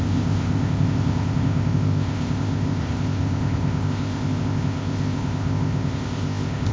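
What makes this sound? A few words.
hum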